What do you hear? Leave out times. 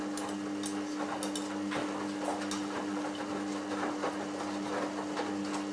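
Samsung Ecobubble WF1804WPU front-loading washing machine drum tumbling wet laundry during the wash.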